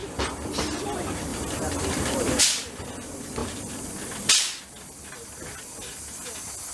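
Narrow-gauge steam train running, heard from an open carriage close behind the locomotive: a steady rumble of the wheels on the track that drops away about two-thirds of the way through as the train slows. Short, sharp hissing swishes cut through it about every two seconds.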